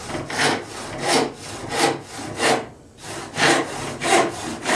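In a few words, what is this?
hand saw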